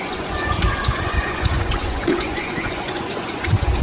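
Giant panda eating bamboo: scattered sharp cracks and low thumps as the stalk is bitten and chewed, over a steady trickling hiss.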